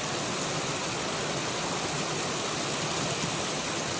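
Small waterfall and stream running over rocks: a steady, even rush of water.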